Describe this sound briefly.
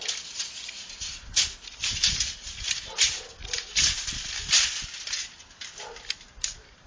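Old rusted tape measure being pulled apart by hand.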